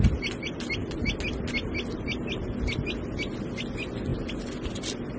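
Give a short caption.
Flock of baby chicks peeping, a busy string of high, falling peeps from many birds.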